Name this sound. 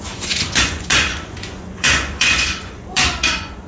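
hammer on anvil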